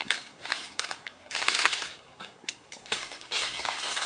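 Plastic packaging crinkling and rustling as it is handled, with small clicks between two longer rustles, one about one and a half seconds in and one near the end.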